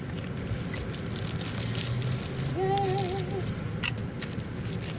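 Clear plastic bag and bubble wrap crinkling and rustling as sunglasses are worked out of their packaging by hand. A short hummed voice comes in about three seconds in, and a sharp click sounds just after four seconds.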